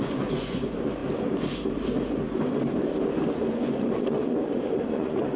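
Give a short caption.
Class 142 Pacer diesel railbus running along the line: steady running noise with repeated sharp clicks and knocks from the wheels on the track.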